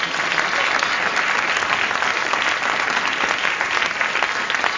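Studio audience applauding, steady clapping throughout that starts to thin out just after the end.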